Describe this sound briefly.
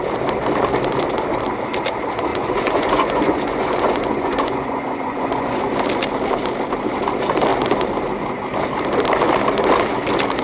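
Car driving on a snow-covered road, heard from inside the cabin: steady engine and road noise with a dense, constant crackle and rattle.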